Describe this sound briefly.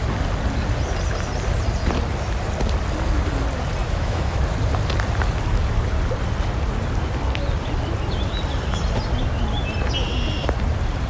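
Shallow river flowing over rocks with a steady rushing, and small birds chirping now and then through it.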